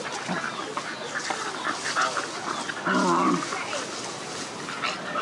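Young dogs play-fighting in grass: scuffling with short growls and yips, and a louder, rougher growl about two and a half seconds in.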